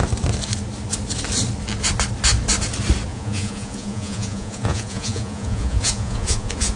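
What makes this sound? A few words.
pocket knife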